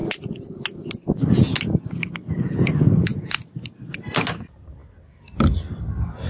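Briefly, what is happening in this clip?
A hammer tapping repeatedly on a rusty angle grinder's gear head, a run of sharp, irregular metal knocks with rattling and scraping between them, as the stuck armature bearing is driven to free the gear housing from the motor body.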